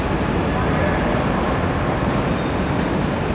Praha, hlavní nádraží, old station hall - old station hall, steps and ambience
the cafe has disappeared, no vienna waltz here anymore. only few people are using this entrance. steps of passers-by on a piece of wood on the floor, hall ambience.
(SD702, AT BP4025)